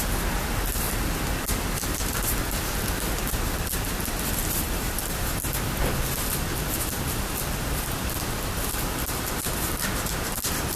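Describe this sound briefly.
Scissors cutting thin polyethylene foam underlayment: a long run of short, irregular snips, some crisp and sharp, with small pauses between cuts.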